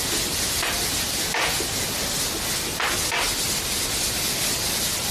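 Whiteboard being wiped with a hand-held eraser: faint rubbing, broken by four sharp knocks, the loudest about one and a half seconds in and two close together about three seconds in.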